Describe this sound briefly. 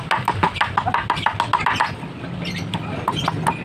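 Machete chopping and whittling a tree branch into a slingshot fork.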